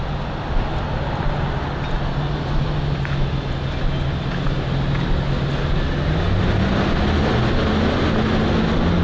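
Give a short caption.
Street traffic with a vehicle passing.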